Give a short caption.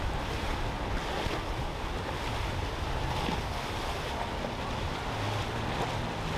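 Waves crashing and water rushing around outboard-powered center-console boats in rough inlet surf, with heavy wind noise on the microphone.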